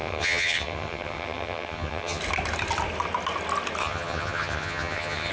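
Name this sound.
pouring water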